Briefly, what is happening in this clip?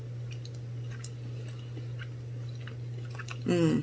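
A person chewing a soft-baked cookie with the mouth closed.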